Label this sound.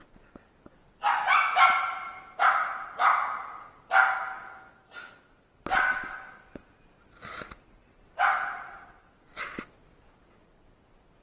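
dog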